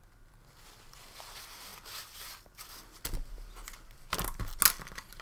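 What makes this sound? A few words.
paper towel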